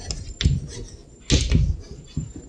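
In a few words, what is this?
writing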